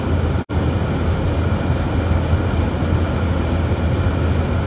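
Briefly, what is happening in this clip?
Steady low road and engine rumble inside a car's cabin as it drives along a snow-covered highway.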